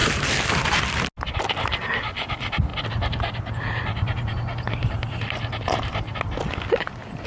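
A cockapoo panting quickly and rhythmically close to the microphone. A rush of noise at the start cuts off abruptly about a second in.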